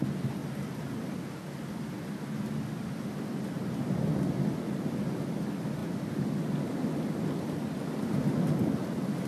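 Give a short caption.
Thunderstorm: steady rain hiss with rolling thunder.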